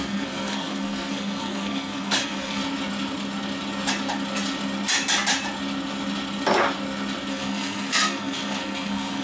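Steel box-section and flat bar being handled and set against a steel frame: a series of short, sharp metal clinks and knocks, including a quick run of three about four and a half seconds in and the loudest about six and a half seconds in, over a steady machine hum.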